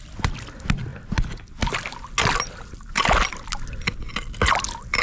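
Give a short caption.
An axe chopping through thin new river ice into the water.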